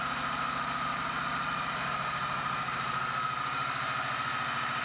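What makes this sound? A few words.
motorcycle engine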